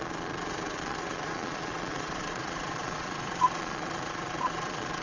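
A steady, engine-like hum, with a short high beep once a second starting about three and a half seconds in.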